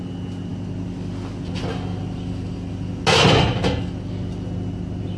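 A single loud clatter of kitchenware, a plate or baking tray knocking down, about three seconds in, with a lighter knock just after. A steady low hum runs underneath.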